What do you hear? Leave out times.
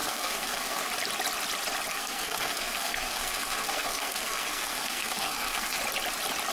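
Aquarium water trickling steadily, with a fine, even splashing hiss.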